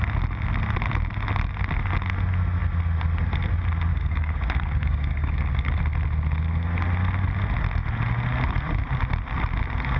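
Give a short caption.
Rotax Max 125cc two-stroke kart engine at racing speed, heard on board, its pitch rising and falling as the kart brakes into corners and accelerates out of them.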